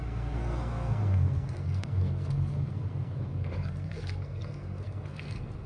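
Small water jets from a hose-fed splash pad spraying and splashing onto wet paving, over a steady low rumble, with a few light clicks.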